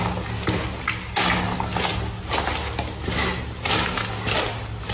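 Footsteps crunching on grit and gravel inside a corrugated steel culvert pipe, a steady series of steps.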